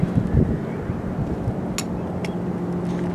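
A steady low mechanical hum sets in about a second in, over faint wind noise, with one sharp click a little past one and a half seconds in.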